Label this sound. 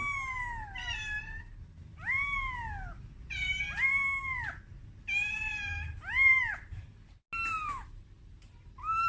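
kitten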